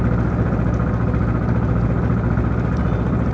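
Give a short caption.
An engine idling steadily, a low, even hum that does not change, with a few faint high chirps and ticks over it.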